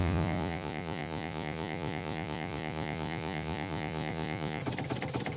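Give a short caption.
Steady low drone of a passenger boat's engine, with wind on the microphone.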